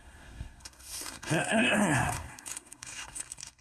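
Plastic wrapping of trading-card cello packs crinkling and rustling as it is handled, loudest around the middle, with a brief falling murmur of a voice mixed in there.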